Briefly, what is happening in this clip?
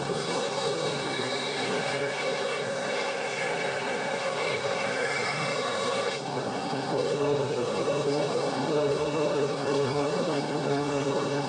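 Homemade jointer spinning up and running with a steady hum and tone. A board is fed across the cutterhead in passes.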